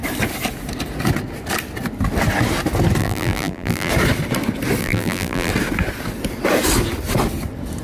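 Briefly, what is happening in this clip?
Cardboard packaging being handled: irregular scraping, rubbing and knocks as dinner plates are pulled out of corrugated cardboard dividers in a shipping box.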